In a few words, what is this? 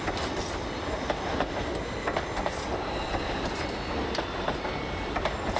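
train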